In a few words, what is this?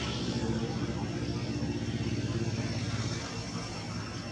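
engine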